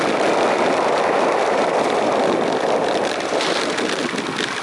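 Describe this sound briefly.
Wind rushing over the microphone of a moving Yamaha Enticer 125 motorcycle, with the bike's small engine running underneath.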